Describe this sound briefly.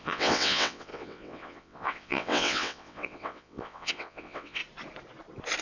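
Close-up mukbang eating sounds: a man slurping noodles and chewing wetly, with several loud slurps among continuous chewing and smacking.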